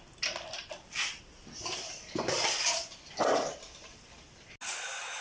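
Scoops of parboiled rice dropped from a metal ladle into a steel pot, several soft rustling pours with the ladle scraping and knocking against the pot, the loudest about three and a half seconds in. Near the end a sudden cut to a steady hiss.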